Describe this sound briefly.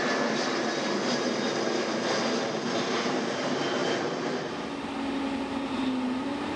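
Jet airliner engine noise. First a Boeing 787-9 on landing approach.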